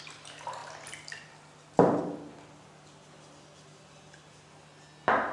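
Water poured from a small glass jar into a plastic tub of dark wood stain, splashing and trickling briefly to thin the stain. Then two sharp knocks, the loudest about one and a half seconds in and another near the end.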